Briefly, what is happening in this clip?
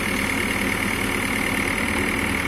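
Diesel engine of a Manitou TLB 844S backhoe loader running steadily while its backhoe arm digs.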